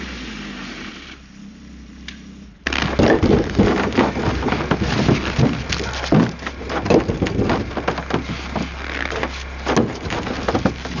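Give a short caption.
Firewood logs being unloaded and stacked into a wooden log rack.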